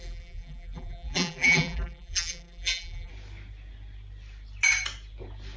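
Metal fork clinking and scraping against a ceramic plate while food is taken from it, in a handful of short, sharp clicks; the loudest comes near the end.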